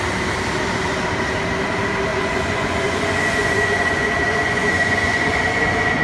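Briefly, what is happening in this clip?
E2-series Shinkansen train running out of the platform and gathering speed, a continuous rumble of wheels on rail.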